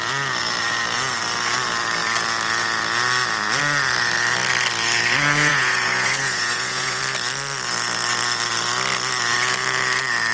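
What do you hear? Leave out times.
Small two-stroke nitro glow engine of a Kyosho QRC Wild Dodge Ram RC crawler running and revving up and down over and over as the truck is driven.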